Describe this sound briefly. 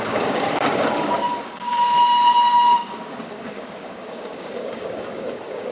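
Ride-on live-steam miniature of the Danish F-class tank locomotive F 444 running, with steam and exhaust noise throughout.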